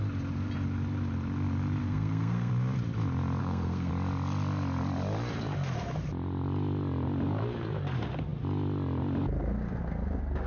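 250cc dirt bike's single-cylinder engine revving hard under full throttle, its pitch climbing and dropping as it accelerates toward and up a jump ramp. The sound changes abruptly a few times as it cuts between takes of the same run.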